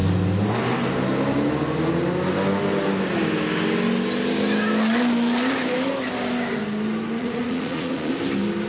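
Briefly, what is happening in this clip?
Diesel pickup truck launching and accelerating hard at full throttle down a drag strip.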